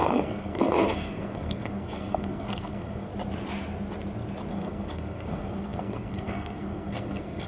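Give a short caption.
A person slurping and eating noodles close to the microphone.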